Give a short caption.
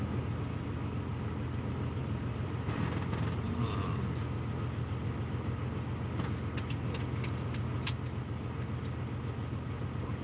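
Semi truck's diesel engine idling steadily, heard from inside the cab as a low rumble.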